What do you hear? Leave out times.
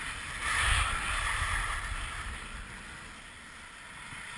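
Skis sliding and scraping over packed snow, a steady hiss.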